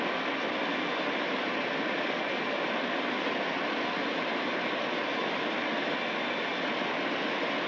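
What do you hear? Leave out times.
Shortwave static from a Tecsun PL-880 portable radio as it scans up the band without finding a station: a steady loud hiss with faint whistling tones.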